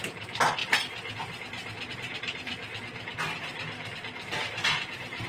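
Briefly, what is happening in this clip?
Steady hiss of a gas stove burner and gravy boiling in an aluminium pot.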